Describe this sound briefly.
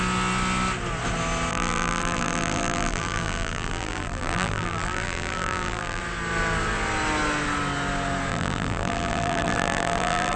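Datsun 240Z race car's 2.4-litre straight-six heard from inside the cockpit, running hard at racing speed.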